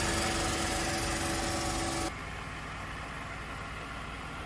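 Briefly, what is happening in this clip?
Mercedes W124 E320's inline-six engine idling, with a steady whine from the electric air injection pump, whose bearing is noisy.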